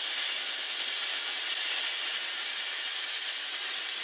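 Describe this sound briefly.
Plasma cutter cutting through the back lip of a wheel rim: a steady, unbroken hiss.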